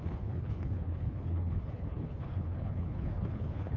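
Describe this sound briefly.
Wind buffeting the microphone on a moving bicycle: a steady low rumble, with a few faint clicks.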